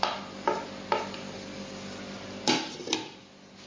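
Dishware clinking as chopped garlic is tapped off a plate into a glass mixing bowl. There are five sharp clinks: three evenly spaced ones, then two louder ones near the end.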